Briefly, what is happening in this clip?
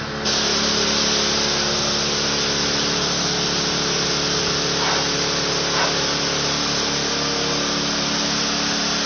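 Pressure washer running with a steady motor drone.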